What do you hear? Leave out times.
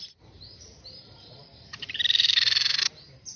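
Crescent-chested babbler (tepus pipi perak) calling.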